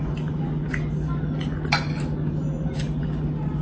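Metal spoon and fork clinking and scraping against a dinner plate, a few sharp clicks with the loudest just before two seconds in, over a steady low hum.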